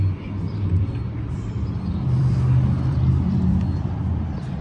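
Motor vehicle engine running close by: a low, steady hum that swells and rises a little in pitch about two seconds in, then eases off again.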